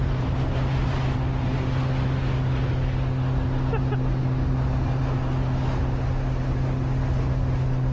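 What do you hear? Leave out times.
Small Boston Whaler's outboard motor running at speed, a steady low hum over the rush of wind and water against the hull.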